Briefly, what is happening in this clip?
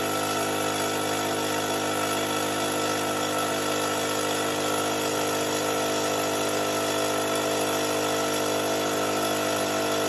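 Fortress 5-gallon, 1.6 HP air compressor running steadily as it pumps up the tank. Its faulty pressure switch is not cutting the motor off at the rated 225 psi.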